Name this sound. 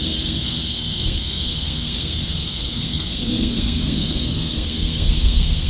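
alligator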